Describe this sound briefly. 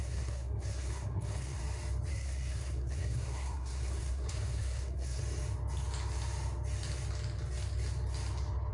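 Aerosol spray paint can hissing in passes, broken by many brief pauses, as a covering coat is laid on. Under it, a paint-fume extraction fan hums steadily.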